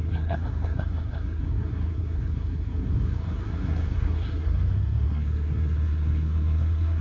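Narrowboat's inboard diesel engine running steadily under way, a low continuous drone; about four and a half seconds in its note grows a little louder and steadier.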